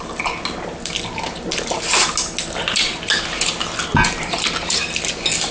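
Close-miked eating-show sounds: scattered small clicks and taps of cutlery and plates, with a louder knock about three and a half seconds in.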